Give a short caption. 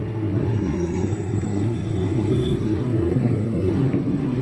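London Underground Jubilee line 1996-stock train running along the platform.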